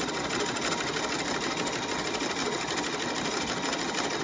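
Bernina sewing machine running steadily at an even speed, stitching fabric fed through a narrow rolled hem foot.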